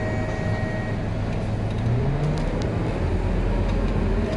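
Scania K230UB city bus's diesel engine and ZF Ecomat 6HP 504C automatic gearbox, heard inside the passenger cabin, running under way. The engine note rises about two seconds in as the bus accelerates.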